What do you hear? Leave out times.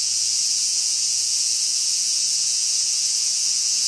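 Cicadas droning steadily in summer woodland.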